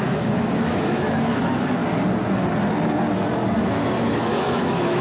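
Several BriSCA F1 stock cars' big V8 engines running hard as the pack races round the shale oval, a dense, steady engine noise.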